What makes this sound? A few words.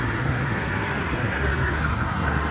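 truck engine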